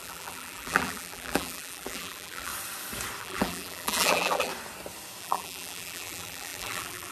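Metal spoon scraping and stirring gooseberry-and-dates pickle masala in an aluminium pot, over a steady sizzle of the masala cooking in oil. Sharp scrapes come every second or two, with a longer one about four and a half seconds in. The pickle is being cooked down until the gooseberries soften and the liquid reduces.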